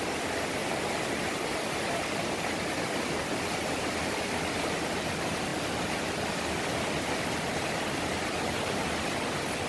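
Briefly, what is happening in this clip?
The Bhagirathi (upper Ganges) river rushing over a boulder bed: a steady, even noise of fast whitewater.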